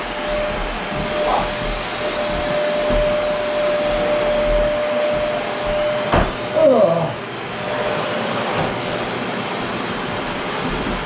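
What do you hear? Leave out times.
Canister vacuum cleaner running steadily as it is pushed over the floor: a rushing air noise with one steady tone on top.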